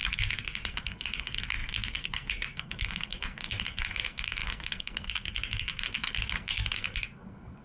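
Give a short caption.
Fast, continuous typing on a NingNing60 mechanical keyboard with lubed Gateron Milky Yellow Pro linear switches, CRP keycaps, an aluminium plate and gummy O-ring mounting, a creamy, slightly pingy sound.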